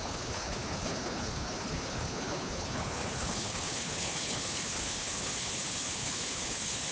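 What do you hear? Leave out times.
Waterfall close by.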